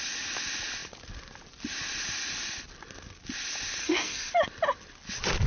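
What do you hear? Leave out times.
Air being blown by mouth into an inflatable sleeping pad's valve to top it up.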